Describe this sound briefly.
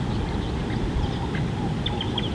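Many birds chirping and calling in a continuous chorus of short, high calls, over a low steady background rumble.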